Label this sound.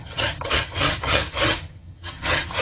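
cat litter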